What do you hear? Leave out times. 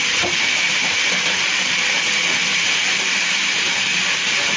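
Sawmill band saw cutting lengthwise through a log: a steady high-pitched whine over a hiss, with a low hum underneath, unbroken throughout.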